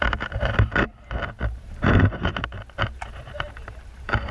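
Muffled underwater noise picked up by a submerged camera: irregular bubbling and splashing bursts and sharp clicks from snorkelers moving in the water, over a low steady rumble.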